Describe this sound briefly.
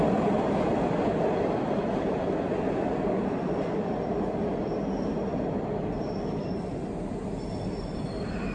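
MBTA subway trains running through underground stations. First an Orange Line train rumbles away from the platform.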